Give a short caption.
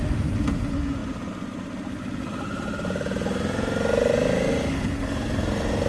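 Onboard sound of a 2009 Honda Transalp 700's V-twin engine being ridden through curves, its pitch rising and falling with the throttle over a low wind rumble.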